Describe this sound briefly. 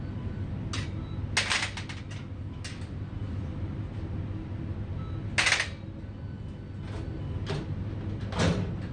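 Stainless steel hood baffle filters clanking as they are handled and stacked on a metal rack: scattered sharp metal knocks.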